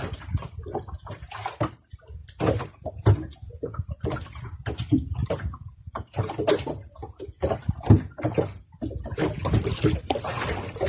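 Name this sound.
water lapping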